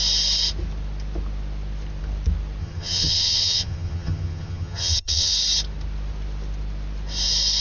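Barn owl chicks hissing in the nest box: four rasping hisses of under a second each, with a few soft thumps of the chicks shifting on the nest floor. The hisses are the chicks' hunger calls as they compete over a delivered prey bird.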